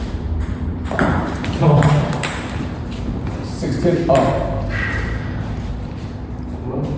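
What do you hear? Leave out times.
Table tennis rallies: the ball clicking back and forth off bats and table in quick runs, with short pauses between points.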